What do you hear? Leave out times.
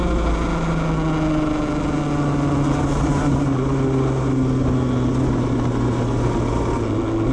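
Two-stroke shifter kart engine heard onboard at racing speed, its pitch repeatedly climbing as it revs up through the gears and dropping back on braking and downshifts, with long stretches held at high revs.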